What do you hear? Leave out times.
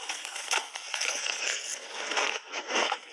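Close-miked crunching of refrozen purple shaved ice being chewed in big mouthfuls, as a dense run of sharp crunches.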